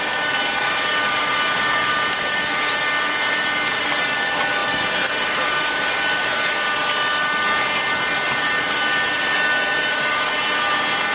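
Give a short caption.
Cabbage harvesting machine running steadily, its engine and belt conveyors giving a continuous hum with steady high tones.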